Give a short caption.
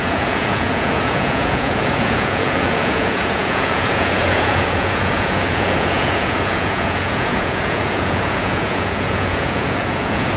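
Diesel bus engine running steadily at high revs, with wind and tyre noise, heard from inside the driver's cab at highway speed.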